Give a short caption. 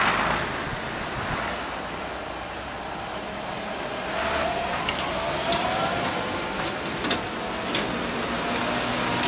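Tractor engine running at a tractor-pulling track.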